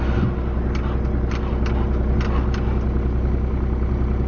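Subaru Impreza GC8's EJ20 turbo flat-four idling steadily, newly started after months standing. A run of sharp, irregular clicks sounds over it in the first three seconds.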